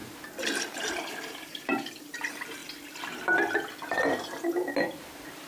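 Lemon-zest infusion in spirit poured from a glass jar into a large glass jar of sugar syrup, splashing and trickling unevenly, with two sharp clinks about two and five seconds in.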